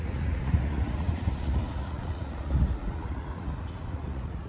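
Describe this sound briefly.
Wind buffeting the microphone in low gusts over a steady hiss of rain and traffic on wet downtown streets.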